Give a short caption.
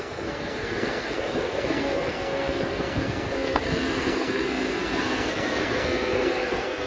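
Diesel engine of a Caterpillar 12H motor grader running steadily, with wind noise on the microphone.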